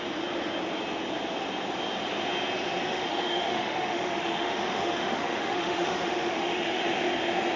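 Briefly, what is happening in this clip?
Airliner engines as a plane passes.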